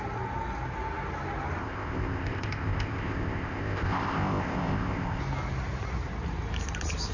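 Cats chewing dry kibble: a few crisp crunches about two and a half seconds in and a quick cluster of crunches near the end, over a steady low rumble.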